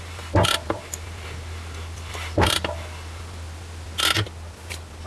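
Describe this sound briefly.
A few sharp metal clicks and knocks as engine parts are handled and fitted at the cylinder of a two-stroke motorcycle engine during assembly, four in all, the third the loudest, over a steady low hum.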